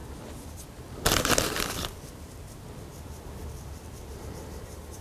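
A short crinkling rustle of a small plastic bag of model-tree leaf scatter being handled, about a second in, lasting under a second; the rest is near silence.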